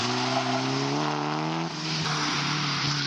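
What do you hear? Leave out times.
Mitsubishi Lancer Evolution's turbocharged four-cylinder engine revving hard, its pitch climbing and dropping again and again as the driver works it through the gears.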